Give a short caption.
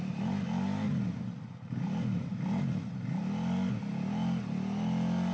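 A big adventure motorcycle's engine, an orange KTM Adventure, revving in repeated short rises and falls as the throttle is blipped over and over on a muddy track.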